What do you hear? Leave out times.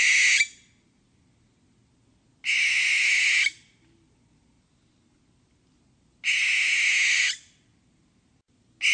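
Barn owl screeching.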